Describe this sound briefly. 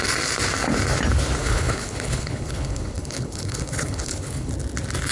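Molten bronze in a crucible furnace crackling and spitting as zinc reacts violently with the liquid copper: a dense, continuous crackle of small pops.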